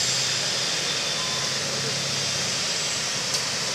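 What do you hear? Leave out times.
Steady roar of city traffic heard from high above the streets, with a low engine-like hum that fades in and out.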